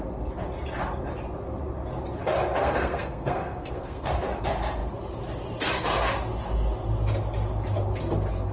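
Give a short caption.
Kitchen clatter.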